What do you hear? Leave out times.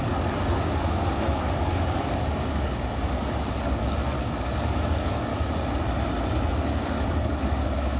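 Standard TSC-513 combine harvester cutting paddy, its engine and threshing machinery running steadily at working load.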